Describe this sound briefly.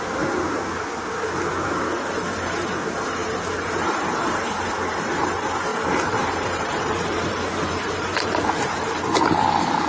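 Insects chirring in a meadow.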